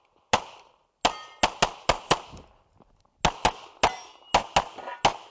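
Pistol firing in rapid practical-shooting strings: a single shot, then a quick string of about six shots, a pause of about a second, then another fast string of about nine or ten shots. Each report is sharp with a short echo.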